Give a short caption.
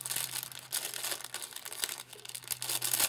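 Clear plastic packaging crinkling and crackling as hands handle and unwrap a small packet close to the microphone.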